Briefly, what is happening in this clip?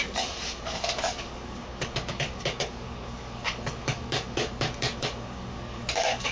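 Wire whisk clattering against the side of a plastic mixing bowl while beating an egg mixture: an irregular run of quick clicks and taps.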